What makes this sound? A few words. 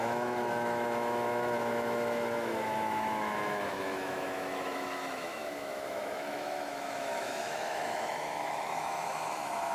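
model airplane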